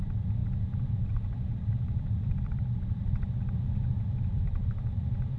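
Steady low rumble of a car driving at road speed, heard from inside the cabin: engine, tyre and road noise.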